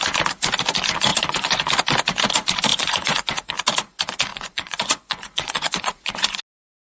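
Rapid, irregular clicking, several clicks a second, which stops about six seconds in.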